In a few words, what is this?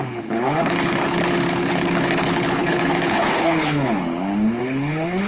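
race car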